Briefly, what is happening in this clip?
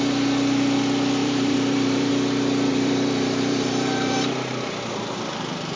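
Portable band sawmill starting up and sawing lengthwise through a log.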